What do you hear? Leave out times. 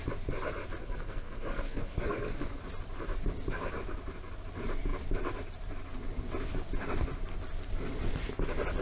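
Fountain pen nib writing quickly on notebook paper: a steady run of short, irregular scratching strokes as cursive words and loops are dashed across the line. The wet nib runs without issues.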